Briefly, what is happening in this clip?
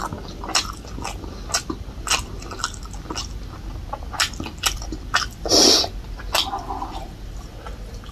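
A man chewing a mouthful of fried pork cutlet close to the microphone.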